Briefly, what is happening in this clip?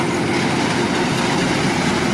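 Kubota DC-105X combine harvester running close by, its diesel engine and machinery making a steady, dense mechanical noise.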